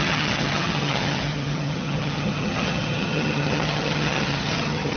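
A small engine running steadily, a low even hum, under a steady rushing noise.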